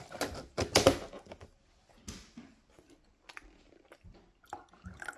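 Clear plastic food tub handled and its lid pressed shut, with sharp plastic clicks in the first second or so, followed by quieter chewing sounds.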